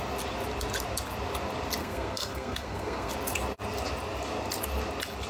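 Close-up chewing and wet mouth clicks of someone eating a piece of beef huoshao flatbread soaked in chili oil, over a steady hiss.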